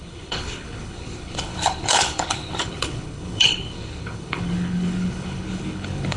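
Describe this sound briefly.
Small metal matcha tin being opened by hand: light metallic clicks and taps as the cap comes off and the ring-pull tab is lifted.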